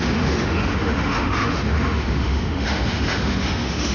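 Freight train of intermodal container flat wagons, partly empty, rolling past: a steady rumble and rolling noise of steel wheels on rail, with a couple of sharp clacks a little past halfway as wheels cross rail joints.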